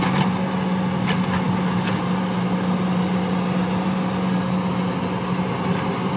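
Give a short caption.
Hyundai crawler excavator's diesel engine running with a steady hum while the bucket digs into rocky soil.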